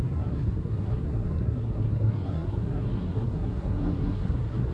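Motorcycle engine running at a steady, even speed while riding, a low drone with a haze of road and wind noise.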